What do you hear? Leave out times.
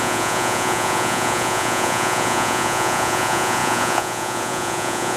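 Milling machine with an end mill cutting a slot into a thin aluminium plate: steady cutting noise over the spindle's constant hum.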